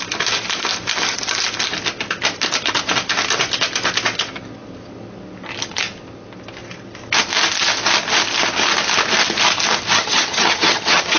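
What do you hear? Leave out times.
A kitchen knife chops a wedge of cabbage on a plastic cutting board.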